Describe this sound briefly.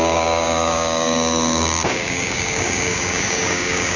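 Honda CBR250R's single-cylinder engine running at road speed.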